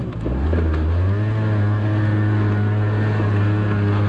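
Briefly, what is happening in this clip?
Small scooter engine running hard at steady high revs.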